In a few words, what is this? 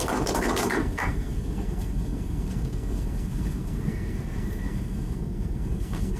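applause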